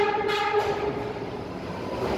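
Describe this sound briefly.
R68 subway train running through the station without stopping.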